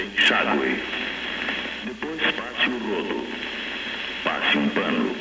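Only speech: a voice in a few short phrases, thin-sounding and cut off at the top as if heard through a small radio speaker.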